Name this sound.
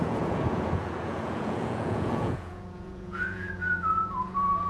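whistling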